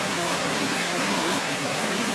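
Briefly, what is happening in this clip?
Kinki Sharyo Type 7 light-rail car pulling out of an underground subway station and running off into the tunnel.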